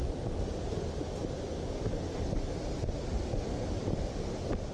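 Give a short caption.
Polaris RZR side-by-side's engine running at low revs, steady with slight changes in pitch.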